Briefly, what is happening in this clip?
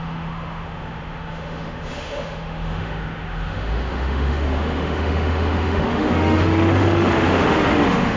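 Fire department aerial ladder truck pulling out and driving past, its diesel engine running under load and getting louder as it passes, with sharp hisses from the air brakes.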